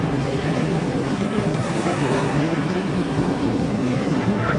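Small waves washing in over a sandy shore in a steady wash. Just before the end, a few brief high chirping sounds come over it.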